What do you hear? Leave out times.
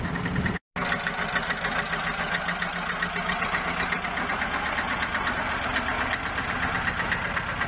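Air-cooled single-cylinder diesel of a 1964 Deutz D15 tractor running steadily, its firing strokes coming as a fast, even knock.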